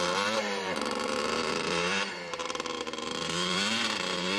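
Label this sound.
ATV engine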